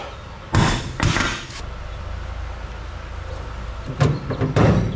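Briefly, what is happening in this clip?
Metal clanks and knocks from handling and fitting a rear shock absorber under the car.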